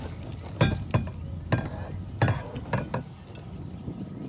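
A series of sharp knocks and metallic clinks, about six in two and a half seconds, from fishing gear (rod, reel and landing net) being handled and knocked against a kayak.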